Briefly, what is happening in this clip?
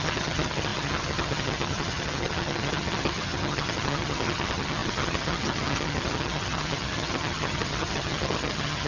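Heavy rain falling steadily: a dense, even hiss with no let-up.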